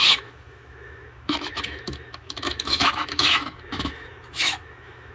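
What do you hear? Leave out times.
Kitten claws scratching and scraping at the rim of a cardboard box, in two spells of scrabbling.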